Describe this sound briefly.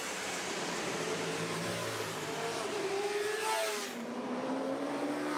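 Several racing sport motorcycles accelerating hard down a race-track straight, one after another.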